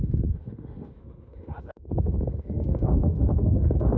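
Wind buffeting the microphone on an open field, a low rumbling rush that gets louder after an abrupt cut about two seconds in.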